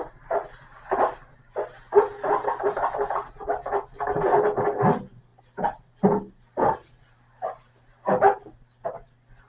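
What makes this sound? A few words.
sponge scrubbing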